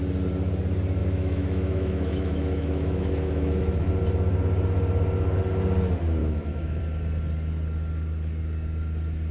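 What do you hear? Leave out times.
John Deere Z994R diesel zero-turn mower engine running steadily.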